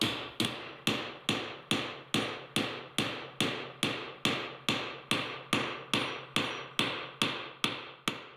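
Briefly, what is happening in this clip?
Small hammer tapping a wooden wedge into the top of a table leg's joint.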